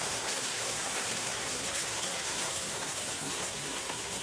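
A stream flowing steadily: an even, unbroken rush of running water.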